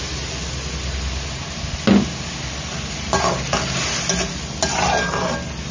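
Mutton liver masala with freshly added yogurt sizzling in an aluminium pot, with a single sharp knock about one and a half seconds in. Then a metal slotted spatula stirs it, scraping against the pot in short repeated strokes.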